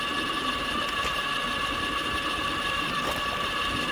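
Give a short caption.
Wheelchair trike's electric drive motor whining steadily at one pitch while riding, over a low uneven rumble from the road.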